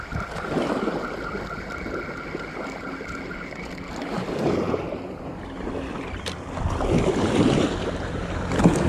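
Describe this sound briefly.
Wind buffeting the microphone in gusts over small waves washing onto a sandy shore.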